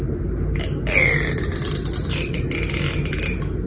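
Scratching on a scalp through the hair: a quick run of dry, scratchy strokes from about a second in until shortly before the end, over a low steady hum.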